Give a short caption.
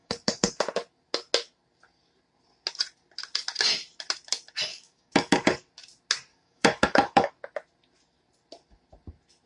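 A kitchen utensil scraping and clicking against a container in several short bursts as mayonnaise is scooped out and measured.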